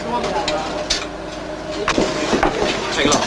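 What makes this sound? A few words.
cutlery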